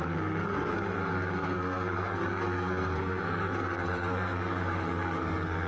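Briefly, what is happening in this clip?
Motor and propeller of a small model aircraft, heard from its onboard camera.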